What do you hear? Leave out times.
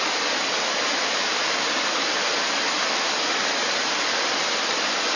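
Shallow mountain stream rushing over a stony bed through a small riffle: a steady, even rush of water that does not change.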